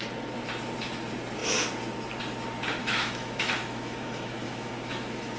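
Hands rolling chocolate chip cookie dough into a ball between the palms: a few faint, soft rubbing sounds over a steady low hum.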